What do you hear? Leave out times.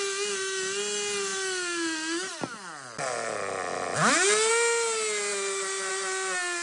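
Two-stroke chainsaw cutting through the branches of a tree trunk. Its pitch wavers up and down as the chain bites into the wood.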